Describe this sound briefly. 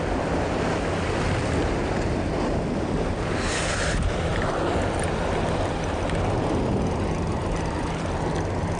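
Sea waves surging and washing against shore rocks, swelling a few times, with wind on the microphone and a steady low hum underneath.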